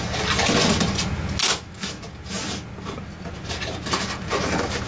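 Cardstock rustling and scraping as a box's sides are folded in and pressed together by hand, with one sharp click about one and a half seconds in.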